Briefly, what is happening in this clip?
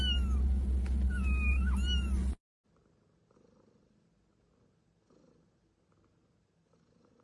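A litter of kittens mewing, short high calls one after another over a steady low rumble.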